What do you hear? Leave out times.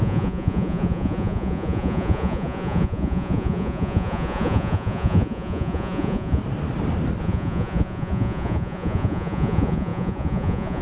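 Wind rushing over the microphone of a scooter rider's helmet camera while riding, with engine and road drone underneath.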